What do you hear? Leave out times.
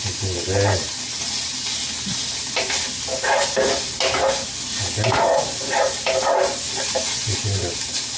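Diced roast pork sizzling in a hot oiled non-stick pan, stirred with a wooden spatula that scrapes and knocks against the pan in several short clusters over a steady frying hiss.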